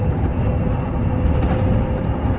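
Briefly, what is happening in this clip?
Inside an Olectra K7 electric bus on the move: steady road and tyre noise with a steady motor whine.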